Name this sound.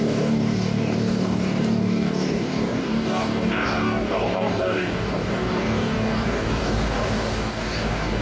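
truck engine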